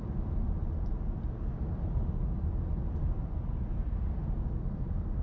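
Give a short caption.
Steady low road and tyre rumble with engine hum inside the cabin of a 2024 Cadillac CT5 sedan cruising along in a high gear.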